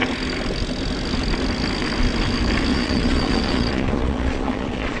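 Yeti SB150 mountain bike rolling along a dirt trail: steady tyre and rattle noise, with a sharp knock shortly after the start. A faint high whine runs through the first part and stops about four seconds in.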